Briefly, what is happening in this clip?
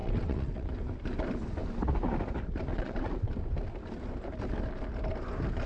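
Mountain bike descending a rough, rocky trail: wind rumbles on the microphone while the tyres grind over stones and the bike rattles with frequent knocks.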